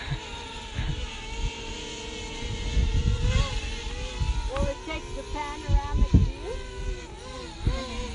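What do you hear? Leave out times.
Quadcopter drone propellers whining steadily in a hover, the pitch wavering as the motors correct, with wind rumbling on the microphone.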